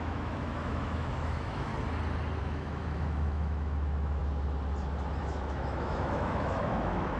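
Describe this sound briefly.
Road traffic.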